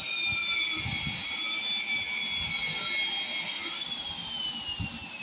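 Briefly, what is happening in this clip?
Angle grinder with a wire wheel brush whining at high speed as it scrubs rust off a steel pipe, with a few low knocks of the brush against the metal.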